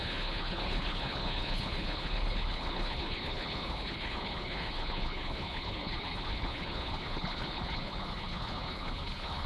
Sec., Jianguo S. Rd., Da'an Dist. - Small park
Small park, Traffic Sound, Far from the construction site